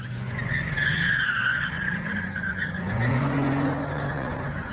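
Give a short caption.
A car drifting: a long tyre squeal that wavers in pitch, with the engine revving up and down beneath it in several surges.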